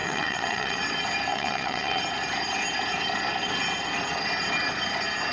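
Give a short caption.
Truck-mounted borewell drilling rig running steadily while drilling, with a loud rush of compressed air blowing rock dust out of the bore and a high whine over it.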